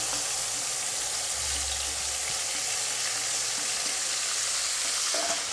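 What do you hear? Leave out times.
A few sharp taps of a spatula against a steel bowl.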